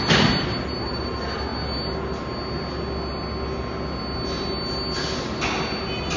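R188 subway train standing at the platform with a steady low equipment hum. A sharp thump comes about a third of a second in, and two short bursts of air hiss come near the end.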